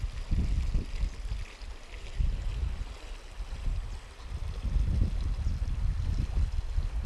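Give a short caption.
Wind buffeting the microphone in irregular gusts.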